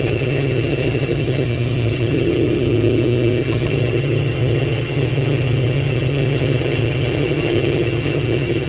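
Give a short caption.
BMW S1000R sportbike's inline-four engine running at a steady speed.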